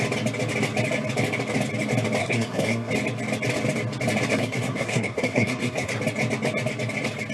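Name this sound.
car engine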